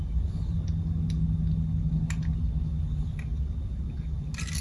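Parts of a diecast toy van, its metal body and plastic base, being handled and fitted together. A few faint clicks come through the first few seconds, then a brief scraping rustle near the end, over a low steady hum.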